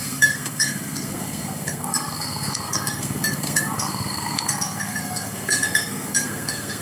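Livestock bells clinking and ringing in short repeated notes. A few loud, sharp cracks of dry sticks come about two and a half and four and a half seconds in, as sticks are picked up and snapped.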